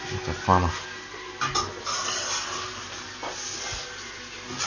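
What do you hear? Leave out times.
A metal spoon stirring chicken gizzards with onions in a stainless-steel pot, giving scattered clinks, knocks and short scrapes against the pot over a light sizzle of frying.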